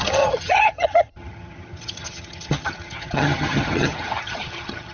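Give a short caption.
A dog yipping in short high barks.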